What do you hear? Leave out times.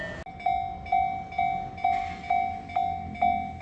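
An electric commuter train rumbling past.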